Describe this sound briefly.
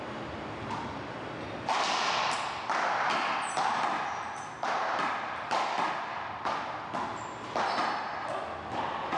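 One-wall paddleball rally.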